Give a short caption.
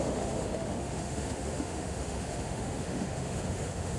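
Steady rushing noise of sea waves mixed with wind on the microphone.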